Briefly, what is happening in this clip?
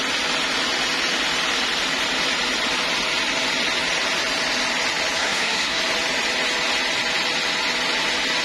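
Band sawmill running steadily: a continuous machine noise with a faint, steady high whine.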